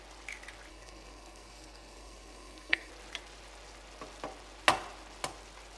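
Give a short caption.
Tomato sauce sizzling in a frying pan while eggs are cracked into it.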